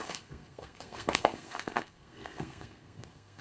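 Cigarette and tobacco packs being rummaged through and handled: faint, scattered crinkling and rustling of their wrapping, with a few light clicks.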